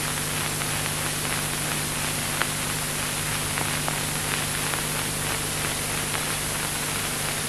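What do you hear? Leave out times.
Steady hiss with a low hum and occasional faint clicks: the background noise of an old film soundtrack.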